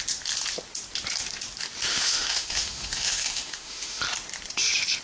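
Foil wrapper of a Magic: The Gathering booster pack being torn open and crinkled by hand: a run of crisp crackles and rustles, loudest near the end.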